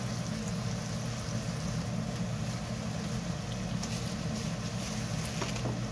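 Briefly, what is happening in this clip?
Onions and carrots sizzling in hot oil in a nonstick wok, a steady frying hiss over a low, even rumble.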